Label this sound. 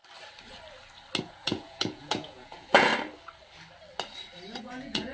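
cookware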